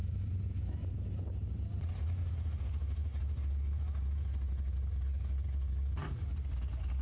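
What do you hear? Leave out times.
V8 engines of classic muscle cars idling and creeping past at low speed, a deep steady rumble.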